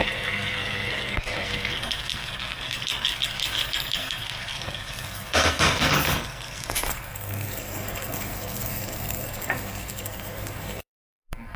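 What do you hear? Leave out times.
Vegetables frying with a soft sizzle in a metal wok while a wooden spoon stirs and scrapes them, with scattered clicks of the spoon on the pan.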